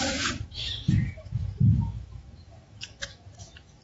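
Plastic bottle caps being handled and shifted on a piece of cardboard. A brief scrape of cardboard at the start is followed by two soft thumps about one and two seconds in, the second the loudest, then a few light clicks near the end.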